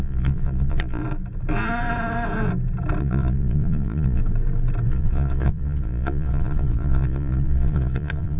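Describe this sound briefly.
Steady low rumble and rushing wind noise from a blokart rolling fast across the beach sand, picked up by a pole-mounted GoPro Hero3 in its housing.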